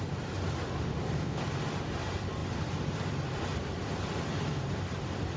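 Steady rush of wind on the microphone and river water, over the low steady drone of a passenger launch's engine running under way.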